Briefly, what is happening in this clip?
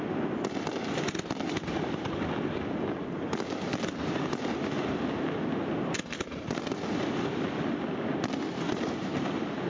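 Aerial fireworks bursting.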